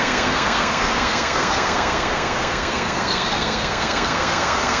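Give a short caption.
Steady outdoor background rumble of distant traffic and wind, with a few short bird chirps.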